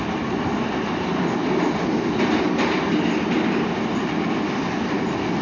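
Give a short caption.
Inside an 81-724.1 metro car running between stations: a steady, loud rumble of the wheels on the rails, with a few faint clicks now and then.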